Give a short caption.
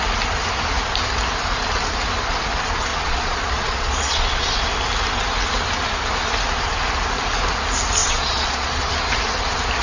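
Heavy rain falling steadily, with a low rumble underneath.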